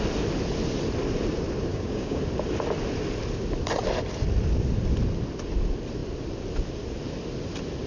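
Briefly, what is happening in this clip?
Surf washing over rocks with wind buffeting the microphone, a steady rush.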